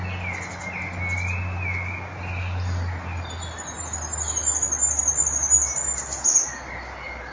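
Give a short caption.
Several small songbirds singing and calling, faint.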